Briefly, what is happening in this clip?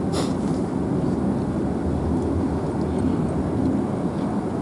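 Steady low outdoor rumble of background noise.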